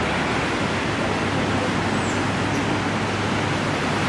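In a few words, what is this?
background noise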